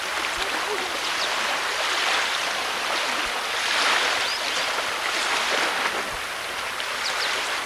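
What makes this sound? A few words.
wind and water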